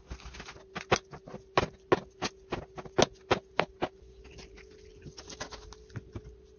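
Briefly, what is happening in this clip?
Crusty baguette being handled with gloved hands.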